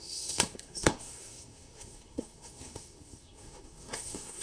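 Cardboard box being opened by hand: cardboard sliding, two sharp knocks about half a second apart near the start, then a paper insert rustling as it is lifted out near the end.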